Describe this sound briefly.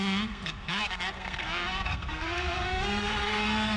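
2005 Honda CR125's single-cylinder two-stroke engine running hard at high revs with a steady high pitch.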